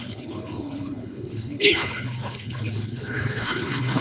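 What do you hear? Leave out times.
Chickens clucking softly.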